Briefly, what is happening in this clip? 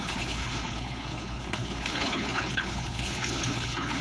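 Hitachi hydraulic excavator's diesel engine running steadily as the machine works, with scattered sharp cracks and knocks from its bucket and tracks working through branches and water.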